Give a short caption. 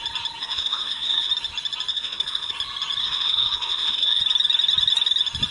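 Night chorus of frogs: a continuous high-pitched pulsing trill.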